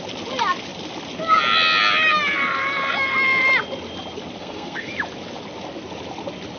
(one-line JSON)
{"title": "Leuven, Belgique - Chilren in the fountains", "date": "2018-10-13 14:20:00", "description": "Children loudly playing into the fountains.", "latitude": "50.89", "longitude": "4.70", "altitude": "17", "timezone": "Europe/Brussels"}